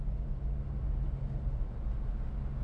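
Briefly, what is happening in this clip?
Steady low rumble of a car's engine and tyres heard from inside the cabin while driving slowly on a worn paved road. The engine note shifts up and down a little at times.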